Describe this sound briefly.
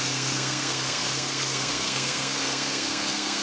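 Suzuki DR-Z400 single-cylinder four-stroke engine running steadily on its first start after new valves and a refitted cylinder head.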